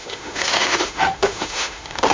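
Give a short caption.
Steel plastering trowel scraping and clicking against the hawk and the wall.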